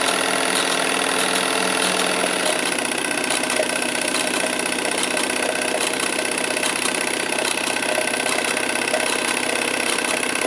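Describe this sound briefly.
Vintage Doll tinplate live-steam locomobile running steadily, its belt driving a blacksmith figure whose metal-headed hammer taps rapidly on a small anvil.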